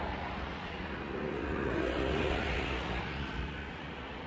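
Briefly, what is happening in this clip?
Light traffic on a wide city boulevard.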